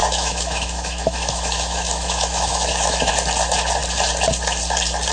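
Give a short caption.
Audience applauding.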